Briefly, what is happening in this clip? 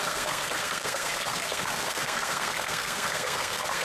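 Small stream running over rocks: a steady babble of flowing water with many small splashes and gurgles.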